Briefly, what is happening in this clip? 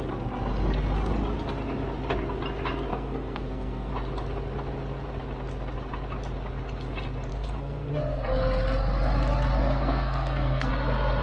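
Vintage Caterpillar D4 7U crawler dozer's diesel engine running steadily with clattering tracks and small cracks of brush.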